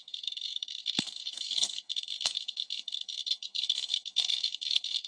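Inspector EXP+ Geiger counter chirping rapidly and irregularly, its counts running together into a dense crackle at around 1,300 to 1,500 counts per minute: a strongly elevated reading from a swipe of rainwater, roughly twenty times normal background. A few sharper knocks stand out about one and two and a half seconds in.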